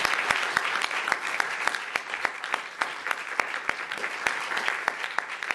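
Audience applauding, breaking out all at once and then clapping steadily, easing slightly near the end.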